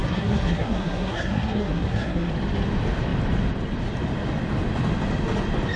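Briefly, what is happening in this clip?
Loaded coal train's hopper cars rolling along the rails.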